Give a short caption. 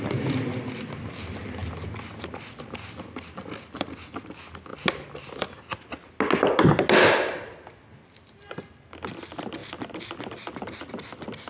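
Clear plastic seedling bags crinkling and rustling, with small taps and clicks as soil is pressed around lettuce seedlings.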